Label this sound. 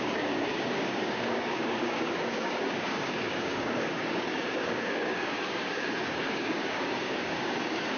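freight train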